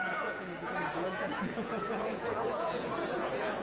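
Many voices talking at once: a steady crowd chatter of overlapping speech with no single clear voice.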